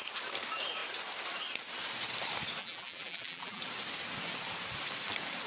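Insects chirring in a steady high-pitched drone, with a few short bird chirps in the first two seconds.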